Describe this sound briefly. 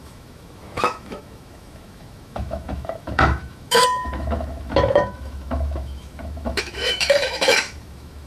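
A stainless steel Stanley Adventure Happy Hour cocktail shaker being taken apart and handled: scattered metal clinks and taps as its cap and cup are set down on a wooden slat table.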